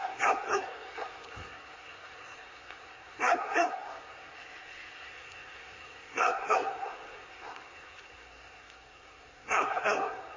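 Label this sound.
dog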